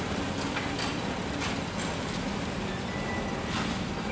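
Lincoln Navigator SUV's V8 engine idling steadily, a low even hum, with a few faint ticks over it.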